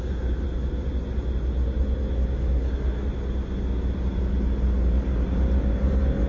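Steady low rumble with a faint engine-like drone that slowly rises in pitch from about halfway through, over a faint steady high whine.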